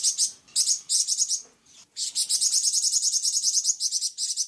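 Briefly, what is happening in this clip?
Flamboyan (golden-headed cisticola) singing.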